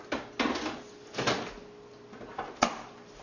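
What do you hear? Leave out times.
Refrigerator door being opened and shut as a bowl is put inside: a few knocks and scrapes.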